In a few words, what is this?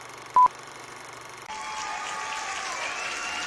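applause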